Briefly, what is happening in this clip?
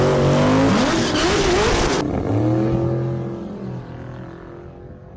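A run of drag-strip clips of modified V8 Mustangs doing burnouts. Engines rev up and down over the noise of spinning rear tyres, cutting abruptly from one car to the next several times.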